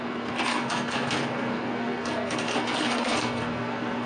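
Metal kitchen utensils clattering in an open drawer as someone rummages through them, in two bunches of quick clicks a couple of seconds apart.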